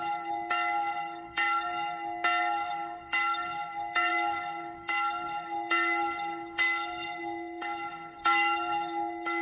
Pl. du Capitaine Nicod, La Sentinelle, France - La Sentinelle - Département du Nord - Église Ste Barbe - Volée
La Sentinelle - Département du Nord
Église Ste Barbe
Volée